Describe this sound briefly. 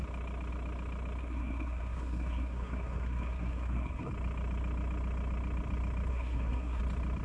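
A car driving along a road, heard from inside the cabin.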